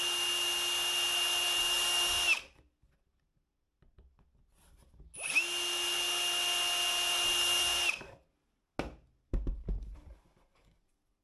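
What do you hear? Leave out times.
Power drill boring small pilot holes in a scooter mudguard.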